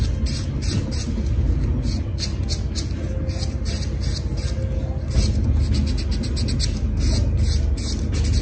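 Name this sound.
nail buffer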